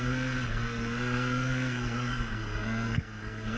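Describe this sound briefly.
KTM dirt bike engine running under throttle on a trail ride, its pitch rising and falling in quick waves as the rider works the throttle.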